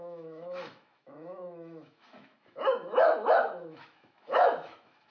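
Excited dog whining in long drawn-out tones, then barking four times in quick succession, at a parcel being opened.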